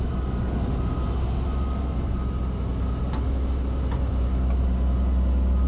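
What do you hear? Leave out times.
Fendt tractor's diesel engine running under load, its pitch rising and falling as it pushes and packs corn silage on the pile.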